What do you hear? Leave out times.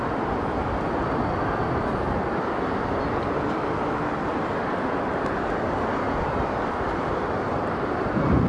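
Steady rushing wind noise on the microphone of a camera carried aloft by a helium balloon.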